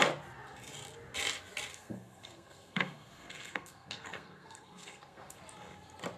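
Hard tabasheer crystals clicking and scraping against each other and the wooden tabletop as fingers pick through the pile, with one louder scrape near the start and scattered short clicks after it.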